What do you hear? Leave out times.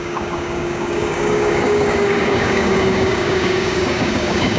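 Deutsche Bahn ICE electric trains moving through a station.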